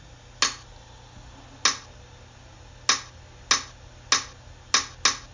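A tempo count-in of sharp clicks: three slow ones, then three about twice as fast and a last quick one. Then the band's playback track comes in loudly near the end with many instruments at once.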